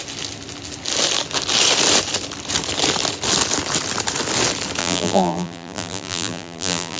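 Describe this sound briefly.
Clear plastic packaging crinkling and rustling as it is handled and pulled open to unwrap a pair of baby shoes.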